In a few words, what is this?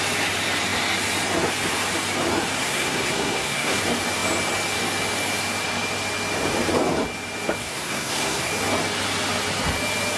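vacuum cleaner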